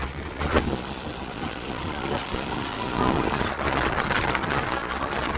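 Motorcycle riding at road speed: wind rushing over the microphone, with engine and road noise underneath. There is a brief louder bump about half a second in.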